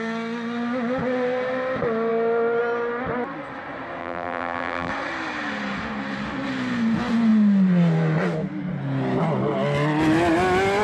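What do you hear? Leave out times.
Race car engines at full throttle on a hill-climb: a sports prototype accelerates out of a hairpin, its pitch stepping up through quick upshifts as it pulls away.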